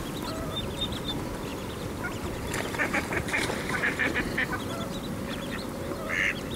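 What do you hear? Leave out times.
Ducks quacking.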